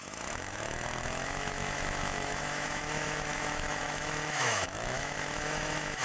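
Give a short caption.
Small two-stroke engine of a Maruyama-line brush cutter running.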